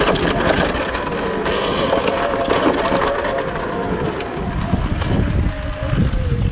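Sur-Ron Ultra Bee electric dirt bike being ridden along a woods trail. The motor's whine wavers up and down with speed over the noise of the tyres and chassis on dirt and dry leaves.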